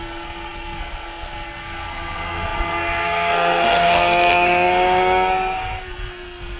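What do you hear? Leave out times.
Motorcycle engine heard from an onboard camera on a race track, over steady wind rush. It accelerates hard with the revs climbing several times, and each time the level drops suddenly as the throttle closes. Between the pulls the revs slide down as the bike slows for a corner.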